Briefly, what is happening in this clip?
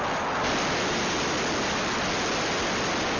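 Small aircraft in flight: a loud, steady rush of engine and airflow noise with no distinct engine note.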